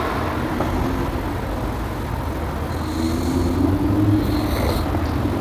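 Street traffic: a steady low rumble, with a car engine's hum growing louder in the second half as a vehicle approaches.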